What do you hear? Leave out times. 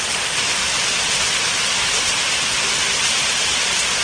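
Sprinkler irrigation heads spraying a fine mist of water over leafy saplings: a steady, even hiss.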